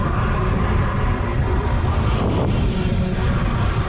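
Wind rushing over the microphone of a camera moving along a paved path, a steady loud rumble with tyre noise on asphalt.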